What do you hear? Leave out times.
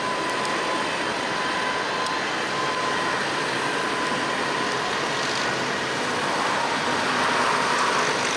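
Diesel engines and tyre noise of a line of tractors, New Hollands and John Deeres among them, driving past one after another on a road. The sound is continuous and swells a little as the nearer tractors go by.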